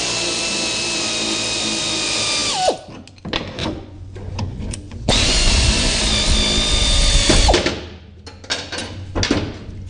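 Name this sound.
air ratchet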